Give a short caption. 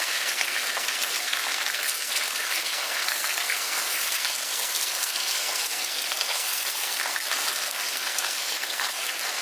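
Croaker fish deep-frying in hot oil in a wok, a steady dense crackling sizzle.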